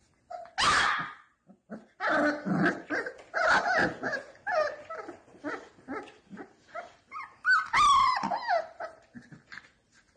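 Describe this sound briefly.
Alapaha Blue Blood Bulldog puppies yipping and barking as they roughhouse with each other.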